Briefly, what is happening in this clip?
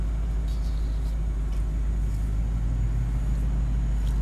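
1959 Cadillac's 390 cubic-inch overhead-valve V8 idling steadily, with a few sharp clicks over it.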